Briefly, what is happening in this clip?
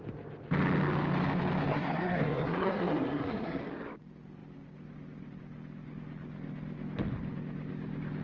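Steady engine drone throughout.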